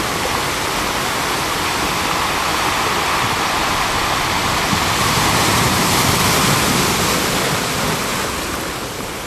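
Hand-held heat gun blowing hot air over wet resin in a silicone mold, its fan and airflow making a steady rushing noise. It swells a little around six seconds in. The air pushes the poured white resin into lacy surf.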